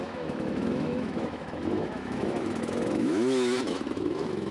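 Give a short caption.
Dirt bike engines revving in short bursts with the throttle worked on and off, pitch climbing and falling repeatedly as the bikes are forced up rocky climbs.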